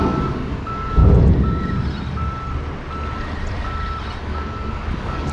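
A vehicle's reversing alarm beeping steadily at one pitch, about one beep every three quarters of a second. Two brief low thuds come near the start and about a second in.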